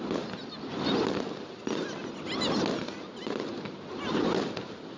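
Aerial fireworks display: shells bursting with several sharp bangs, between repeated swells of rumbling, crackling noise.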